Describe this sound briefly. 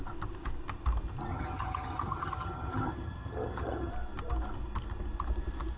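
Typing on a computer keyboard: irregular key clicks while a password is entered.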